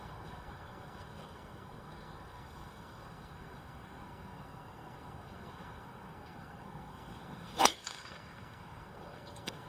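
A golf driver striking a ball off the tee: a single sharp crack about seven and a half seconds in, over a steady outdoor background hiss.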